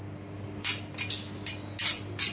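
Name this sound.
spoon and bowl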